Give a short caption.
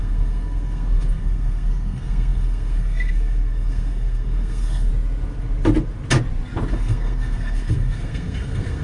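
1979 Dodge Lil Red Express's 360 police V8 running smoothly as the truck moves slowly, heard from inside the cab as a steady low rumble, not loud.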